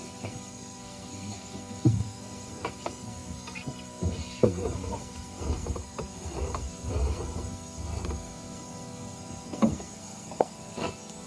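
Steady mains hum with its overtones, carried on the VHS recording, under scattered short knocks and soft, irregular low sounds that are densest in the middle.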